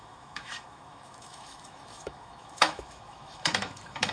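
A spoon scooping soft homemade soybean paste out of a stainless steel container and stirring it into a wok of water, with soft squishes and a few sharp clicks of the spoon against the metal, the loudest about three seconds in and several more near the end, over a faint steady background noise.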